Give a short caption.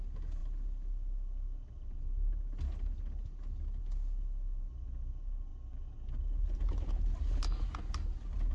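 Jeep driving slowly over a rough four-wheel-drive track: a steady low rumble of engine and tyres, with occasional sharp knocks and rattles from bumps.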